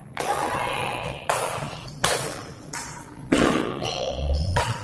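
Badminton rackets striking a shuttlecock in a rally: about five sharp hits a second or so apart, each echoing in the large hall.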